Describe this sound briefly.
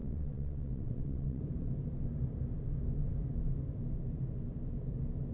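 Renault Zoe electric car driving, heard as a steady low rumble of tyre and road noise.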